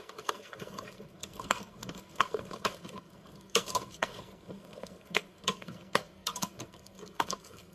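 A spoon stirring thick chili with kidney beans in a stainless steel cooker pot. The spoon clinks and scrapes against the pot's side several times a second at an uneven pace, over a soft wet churning.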